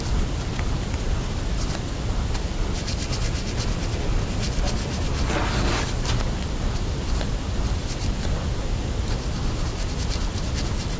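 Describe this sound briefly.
Cotton swab rubbed by hand against the steel feed ramps of an M4 barrel extension, buffing in polish.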